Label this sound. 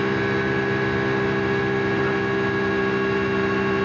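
boat engine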